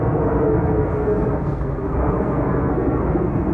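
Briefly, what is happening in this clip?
Jet airliner passing overhead on approach: a steady engine rumble with a whining tone that slowly falls in pitch as it goes by.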